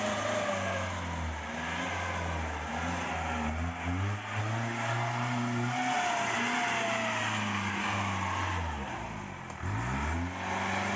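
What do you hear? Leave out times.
Mahindra jeep's diesel engine revving hard under load on a muddy climb, the pitch rising and falling with the throttle.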